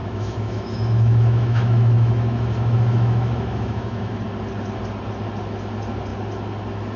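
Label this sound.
hum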